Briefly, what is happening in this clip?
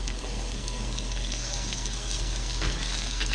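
Speckled sea trout fillets sizzling steadily in a hot cast-iron skillet.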